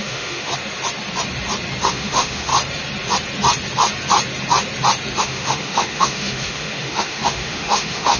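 Pen scratching across paper in quick, even sketching strokes, about three a second, with a short pause about two-thirds of the way through.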